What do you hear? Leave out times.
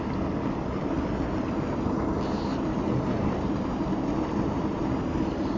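Steady rush of flowing river water, an even noise that holds the same level throughout.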